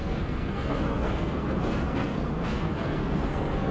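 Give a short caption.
Vintage BMT AB Standard subway car running at speed on elevated track, heard at an open car window: a steady loud rumble with repeated clicks of the wheels over rail joints.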